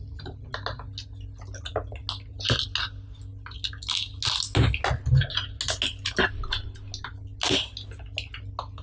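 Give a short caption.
Plastic shrink wrap on a cardboard box being slit with a utility knife and peeled off: scattered crinkles, scrapes and small taps.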